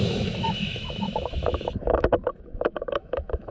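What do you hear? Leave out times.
Scuba breathing heard underwater: a long exhale of rumbling, popping exhaust bubbles from the regulator.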